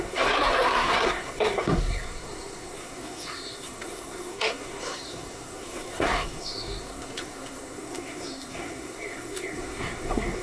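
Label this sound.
cordless drill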